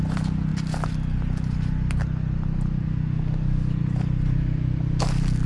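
Footsteps crunching and crackling on dry fallen leaves and debris, uneven, with a few sharper crackles, over a steady low hum.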